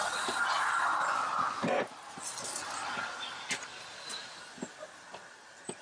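Hand pump-up sprayer misting pre-wash onto a car's paintwork: a steady hiss for about two seconds, then a brief louder burst, followed by fainter spraying with a few light clicks.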